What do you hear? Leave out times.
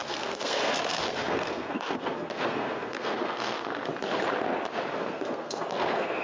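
Fireworks and firecrackers going off all over a town at once: a dense, unbroken barrage of overlapping bangs and crackles, near and far.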